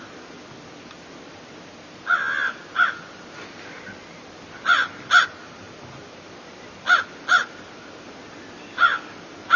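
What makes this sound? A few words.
crow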